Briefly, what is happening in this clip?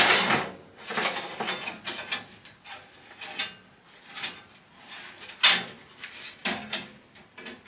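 Steel bandsaw blade clattering and scraping against the saw's table slot, guides and wheel housing as it is fed back over the wheels.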